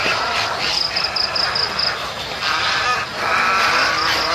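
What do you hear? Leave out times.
A roost of white egrets in trees, many birds giving hoarse croaking calls over one another. A high insect trill pulses briefly early on, and a single sharp click.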